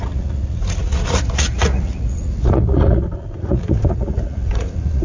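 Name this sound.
brush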